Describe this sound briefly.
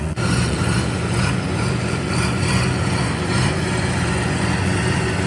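Diesel farm tractor engines, a Swaraj 744 FE and Mahindra 575 DIs, running hard under heavy load as they pull a stuck sugarcane trolley through mud.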